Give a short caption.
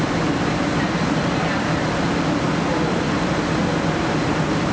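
Wind-wave tank's wind fan blowing high-speed air down the channel over the water, a loud steady rush mixed with the churn of the wind-driven waves, with a faint steady high whine.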